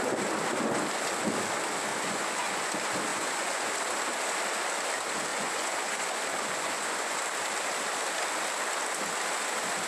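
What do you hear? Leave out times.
Heavy rain falling steadily on wet concrete and puddles, a continuous hiss.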